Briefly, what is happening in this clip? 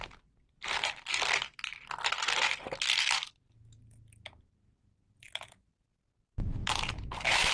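Plastic candy wrappers crinkling and tearing open, in a series of crackly bursts with dead silent gaps between them.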